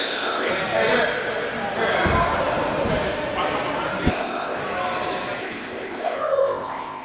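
Basketball bounced twice on a hardwood gym floor, two low thuds a couple of seconds apart, under the chatter of voices echoing in the gym.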